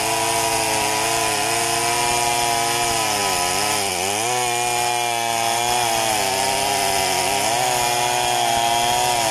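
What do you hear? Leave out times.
Two Stihl 070 two-stroke chainsaws running near full throttle, freehand ripping a mahogany log lengthwise into planks.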